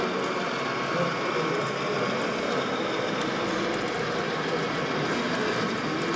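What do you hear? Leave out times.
HO-scale model freight train running along the layout track: a steady mechanical whir of the wheels and gearing, with faint clicking over the rails.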